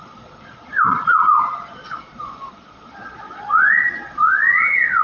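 Caged myna bird whistling: a quick run of three falling notes about half a second in, then louder notes that rise and fall, from about three and a half seconds in.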